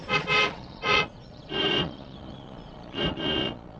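Car horns honking in short toots: a quick double toot near the start and another about a second in, then a lower-pitched horn about two seconds in and twice more near the end.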